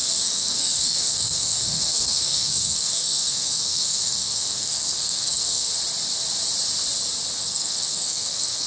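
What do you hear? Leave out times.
Steady, high-pitched insect chorus, a continuous shrill drone with no break.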